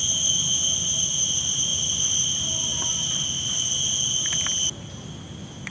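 Insects calling in a steady, high-pitched drone of several pitches at once. It drops off suddenly about five seconds in, leaving only a faint trace of the drone.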